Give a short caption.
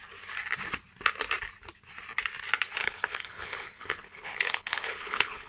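Latex modelling balloon rubbing and squeaking against itself and the fingers as it is twisted and worked into shape, in irregular spells of short crackly rubs throughout. These are the final twists of a balloon airplane.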